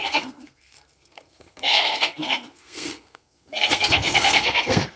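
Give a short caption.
Nigerian Dwarf goats bleating.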